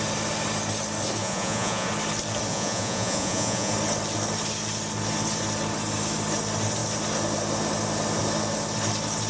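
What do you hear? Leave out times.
Hydrojetter's engine and high-pressure pump running steadily under load, with the hiss and rush of the water jet from a Warthog jetting nozzle blasting through a blockage in a 4-inch pipe.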